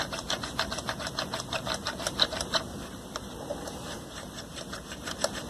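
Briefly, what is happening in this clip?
Slide switches on a 1984 RCA AXR054W AM/FM/TV set being flicked rapidly back and forth, a fast run of clicks, working freshly sprayed contact deoxidant into the switch contacts.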